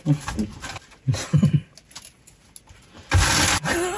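Cardboard and loose sequins being handled while spilled sequins are scraped up with a scrap of cardboard: faint scraping and rustling, with one brief, loud rustle about three and a half seconds in. A couple of short vocal sounds come early on.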